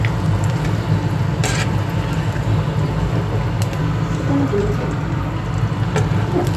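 Dried fish (buwad) frying in shallow oil in a pan, a steady sizzle with a low hum beneath it. A few sharp clicks of metal tongs against the pan as the pieces are lifted and turned.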